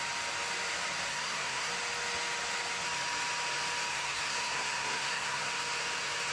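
Wire wheel brush spinning in an electric drill, scrubbing rust off an old steel padlock shackle: a steady, even hiss of bristles on metal over a faint constant motor whine.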